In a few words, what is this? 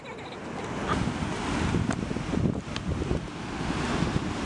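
wind and surf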